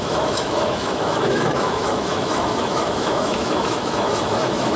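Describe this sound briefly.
Steady background noise with a few light clicks or knocks.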